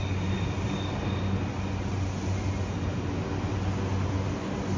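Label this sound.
train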